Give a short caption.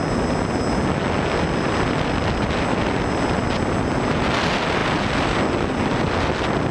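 Onboard sound of an FPV quadcopter in flight: its T-Motor brushless motors and propellers give a steady rushing whir with a thin high whine.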